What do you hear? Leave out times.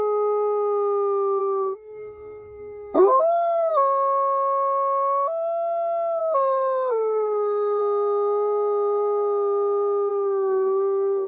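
Gray wolf howling close to the microphone.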